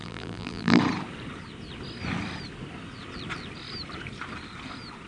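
Horse snorting: a loud, rough snort about half a second in and a softer one about two seconds in. Birds call throughout in short, high, repeated chirps.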